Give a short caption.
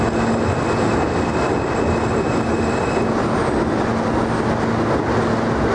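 R160A subway train running slowly alongside the platform: a steady rumble of wheels on rail with a constant hum.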